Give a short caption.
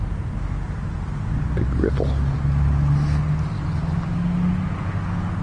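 Distant road traffic: a steady low drone in which the engine notes of passing vehicles rise and fade.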